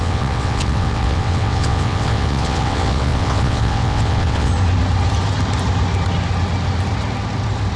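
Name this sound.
road traffic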